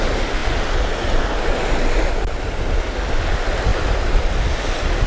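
Small surf waves breaking and washing up a sandy beach, with wind buffeting the microphone as a steady low rumble.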